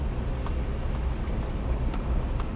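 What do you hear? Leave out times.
Car driving slowly on slushy, snow-covered streets, heard from inside the cabin: a steady low engine and road rumble with tyre hiss, and scattered light clicks.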